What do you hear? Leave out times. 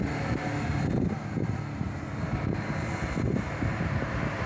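Wind buffeting the microphone over the road noise of a car driving along.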